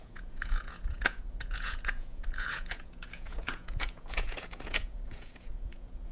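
Scissors cutting through a paper receipt in a series of short snips, with pauses between cuts.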